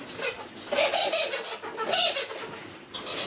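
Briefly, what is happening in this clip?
Common squirrel monkey squeaking in repeated short, high-pitched bursts.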